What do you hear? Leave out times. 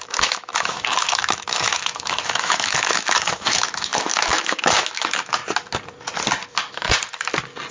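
Plastic blister packaging being torn open and crinkled by hand.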